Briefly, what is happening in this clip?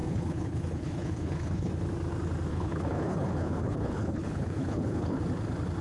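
ATV engine idling steadily close by.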